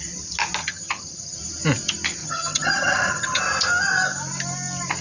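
A rooster crowing in the background: arched, wavering calls from about halfway through until near the end. Before it come a few sharp clicks.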